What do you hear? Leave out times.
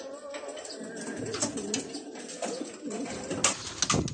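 Racing pigeons cooing repeatedly.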